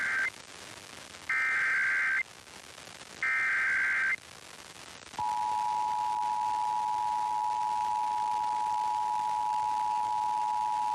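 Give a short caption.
Emergency Alert System test received over FM radio.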